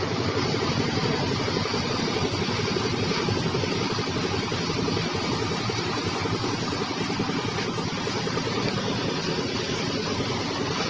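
Engine of a portable concrete mixer running steadily as it discharges wet concrete down a chute.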